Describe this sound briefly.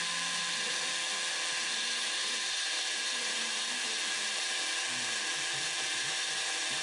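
Spindle motor of a homemade CNC router running steadily at high speed, a continuous hiss with a steady whine, as the bit cuts into a foam block.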